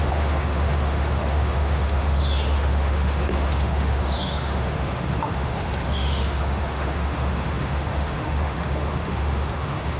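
Steady rushing of a creek running high after heavy rain, with a couple of faint clicks.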